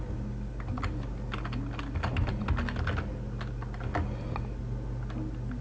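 Typing on a computer keyboard: irregular clicking keystrokes, thickest in a quick run a little past two seconds in, over a steady low hum.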